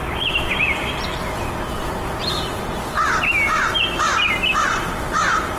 The microphone is a Sennheiser mono shotgun mic, positioned in the window of a third floor attic of a house in Peterborough, Ontario, Canada. Peterborough is a small city located between Toronto and Ottawa with a long history of working class manufacturing jobs, and more recently the city has been strongly influenced by two post-secondary institutions. The neighbourhood where the microphone is positioned is just adjacent to downtown Peterborough and is known as The Avenues. It was initially built as a suburb to house the workers employed at the General Electric manufacturing facility. The facility is now a nuclear processing plant, and the neighbourhood has evolved to house a mix of tenants and homeowners – from students renting homes to the middle and working classes.
This microphone picks up lots of sounds of residential life – the sounds of heating exhaust from houses, cars and trucks coming and going, and people going about their day.